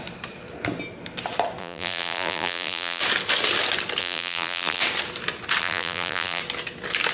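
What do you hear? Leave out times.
Plastic piping bag crinkling and rustling in irregular bursts as it is fitted into a cup and filled with cookie dough.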